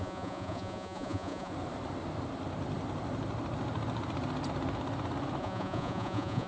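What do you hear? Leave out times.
Engines of wooden fishing boats running steadily, mixed with the wash of breaking waves.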